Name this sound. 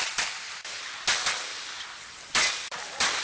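pistol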